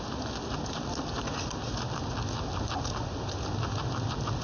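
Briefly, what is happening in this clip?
Guinea pig chewing timothy hay close up, a fast irregular run of small crunching clicks as it works a strand in.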